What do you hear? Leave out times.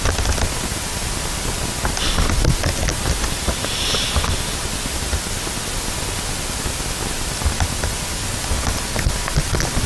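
Typing on a computer keyboard: irregular key clicks, some with heavier low thuds, over a steady background hiss.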